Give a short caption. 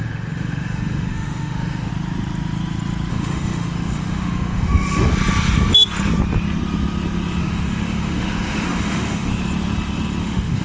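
Motorcycle engine running steadily while riding, heard from the rider's seat.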